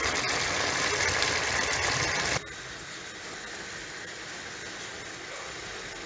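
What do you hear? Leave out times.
Pan of spaghetti in cherry tomato and squid sauce cooking on a gas stove: a steady rushing, bubbling noise.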